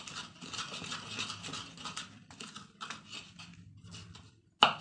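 Pestle (ulekan) grinding and crushing chilies and garlic cloves in a cobek mortar: an uneven run of scraping, crunching strokes with small clicks, and one sharp knock of the pestle against the mortar near the end.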